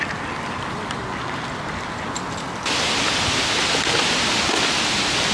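Outdoor ambience: a steady soft rush of noise that jumps up and brightens suddenly about two and a half seconds in, with a few faint ticks and a low thud near the end.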